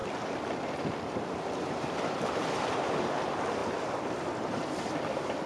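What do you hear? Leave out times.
Wind rushing over the microphone together with water washing.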